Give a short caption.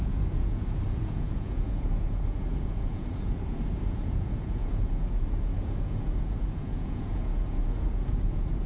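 Steady low rumble of city road traffic: car, motorbike and auto-rickshaw engines and tyre noise heard from within the traffic.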